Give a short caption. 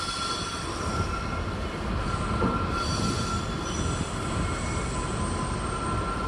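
Aggregate hopper wagons of a freight stone train rolling over a steel girder bridge: a steady low rumble.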